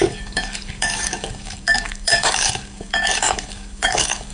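A spoon or fork stirring potato salad in a bowl: irregular clinks and scrapes against the bowl, a few each second, some leaving a short ring.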